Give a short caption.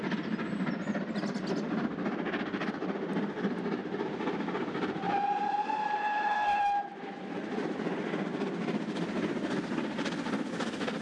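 Two 0-6-0 pannier tank steam locomotives hauling a train, their rapid exhaust and running noise fading in and growing louder as they approach.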